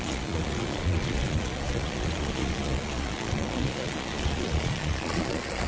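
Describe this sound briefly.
Wind buffeting the microphone: a steady rushing noise with uneven low rumbles.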